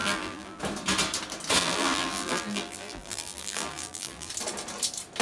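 Stainless steel gelato pans clanking and scraping against each other and the cabinet's metal rails as one pan is lifted out. There are several sharp metallic knocks, the loudest about one and a half seconds in.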